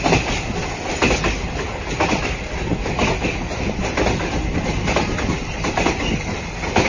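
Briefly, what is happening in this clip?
Train running along the track, its wheels clattering over the rails.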